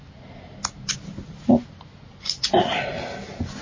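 A few faint clicks of small yarn snips being handled over a crochet piece, two close together about a second in and two more past the middle, with a soft "oh" and "ah" in between.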